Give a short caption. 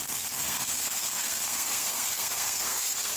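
Street fountain jets splashing steadily into their pool, a constant noise of falling water.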